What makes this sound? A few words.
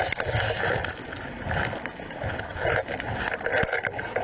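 water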